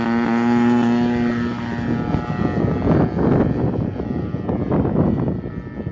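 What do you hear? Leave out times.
Radio-controlled Hangar 9 Spitfire model plane's engine opening up for take-off.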